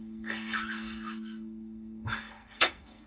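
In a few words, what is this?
electric guitar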